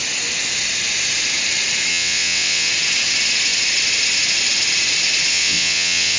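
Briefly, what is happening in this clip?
Steady high-pitched drone of an insect chorus in tropical swamp forest, growing slightly louder.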